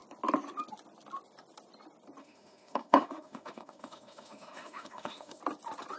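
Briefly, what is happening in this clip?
Metal spoon stirring flour and a wet egg-and-milk mixture in a glass bowl: irregular small clicks and scrapes of the spoon against the glass.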